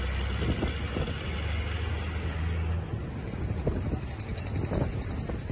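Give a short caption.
Engine and road noise of a moving bus, heard from inside by the window.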